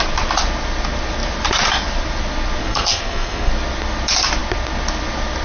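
Computer keyboard keystrokes: a few short clusters of key taps with pauses between them as a line of code is typed and Enter is pressed.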